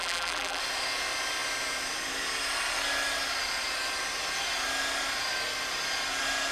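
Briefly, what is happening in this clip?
Electric rotary polisher with a foam buffing pad running steadily as it rubs out freshly colour-sanded paint on a car bonnet with compound, its motor holding a steady pitch.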